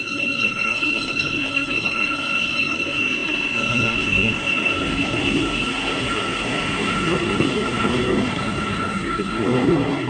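Siemens Class 700 electric multiple unit pulling out of an underground platform: a steady high electric whine from the train, with wheel and rail rumble building from about three seconds in as it gathers speed. The whine fades out towards the end, and a brief louder rush comes right at the close.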